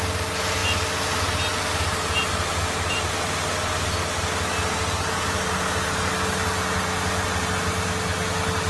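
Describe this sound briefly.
Iseki Frontier Fighter 447 combine harvester running steadily as it cuts and threshes rice: a constant diesel engine hum with the whir of the cutting and threshing machinery.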